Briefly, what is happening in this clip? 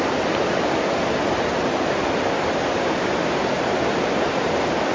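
Steady rush of flowing river water: an even, unbroken noise.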